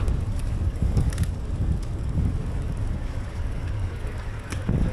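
Riding a bicycle on asphalt: low wind rumble on the microphone with road noise, and a few light clicks and rattles about a second in and again near the end.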